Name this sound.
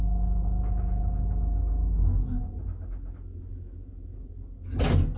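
elevator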